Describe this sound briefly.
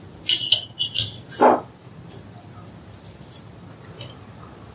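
A plastic ruler handled and laid down on a sheet of paper on a table: a quick run of light clicks and knocks.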